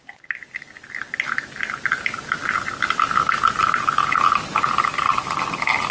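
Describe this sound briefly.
Espresso streaming from a bottomless portafilter into a ceramic cup: a crackling, trickling pour with a ringing tone that slowly drops in pitch.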